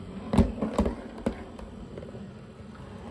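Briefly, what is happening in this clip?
Dapol O gauge LSWR B4 model tank locomotive running along the track: a steady light buzz from its motor.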